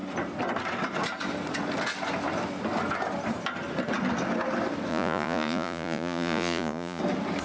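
Excavator engine running while its toothed bucket scrapes across and breaks up a concrete dam apron, with many sharp cracks and grinding crunches.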